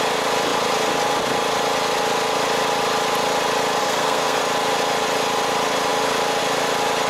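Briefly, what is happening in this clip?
Tractor engine running steadily as the tractor pulls a rear-mounted fertilizer applicator across a field.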